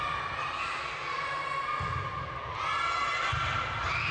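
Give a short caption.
Indoor volleyball match in a large gym hall: several dull thuds of the ball, with a few drawn-out high-pitched squeaks or calls over the general noise of players and spectators.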